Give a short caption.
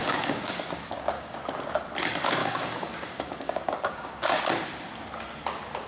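Plastic speed-stacking cups clacking rapidly as they are stacked up and down in a sport stacking cycle run, in quick bursts of sharp clicks.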